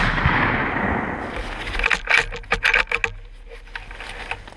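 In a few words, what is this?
rifle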